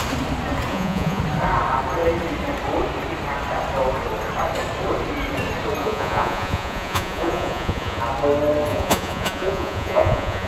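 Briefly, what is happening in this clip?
Indistinct chatter of many shoppers and stallholders, with voices overlapping, and a few sharp clicks or clacks now and then.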